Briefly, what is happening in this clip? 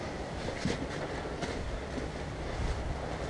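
Gloved hands crumbling and stirring potting soil with perlite in it: a soft rustling with a few faint crackles, over a steady low hum.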